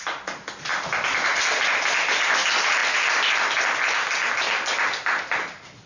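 Small audience applauding: a few scattered claps that quickly swell into steady clapping, then die away about five seconds in.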